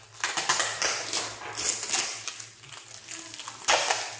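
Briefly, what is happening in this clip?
Packaging being handled and opened by hand.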